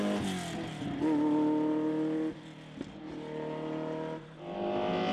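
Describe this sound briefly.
Classic racing cars at full throttle on a hillclimb, the engines revving up through the gears: the pitch climbs again and again and drops at each upshift.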